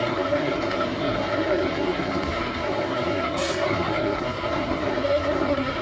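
Steady machine hum with a constant tone, unchanging throughout. A brief faint hiss about three seconds in.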